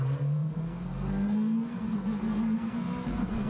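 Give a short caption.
Ford Fiesta S2000 rallycross car's 2.0-litre naturally aspirated four-cylinder, heard loud from inside the cockpit as it accelerates hard onto the lap.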